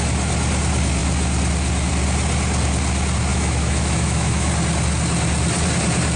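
Carbureted V8 engine running steadily at idle, freshly installed in the car and on one of its first runs.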